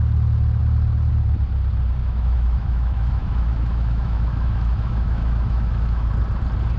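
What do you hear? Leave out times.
Cessna 172SP's four-cylinder Lycoming engine running at low taxi power, a steady low drone.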